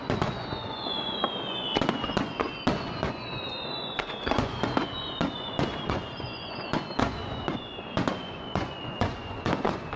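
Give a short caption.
Japanese star mine fireworks barrage: a dense, irregular run of sharp bangs and pops from shells launching and bursting.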